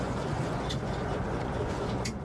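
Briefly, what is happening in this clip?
Fishing boat under way: its engine runs steadily under wind and water noise.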